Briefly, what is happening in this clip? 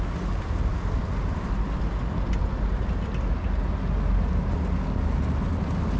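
Outdoor ambience: wind rumbling on the microphone over a steady hiss.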